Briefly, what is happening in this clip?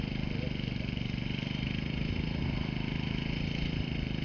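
Engine running steadily at an even speed: a low, constant drone that does not change in pitch.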